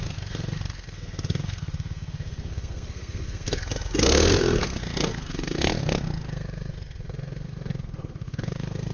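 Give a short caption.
Trials motorcycle engine running at a low idle.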